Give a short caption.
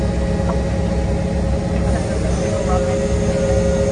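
Large mobile crane's diesel engine running steadily, a low drone with a constant hum, as it lifts a counterweight slab.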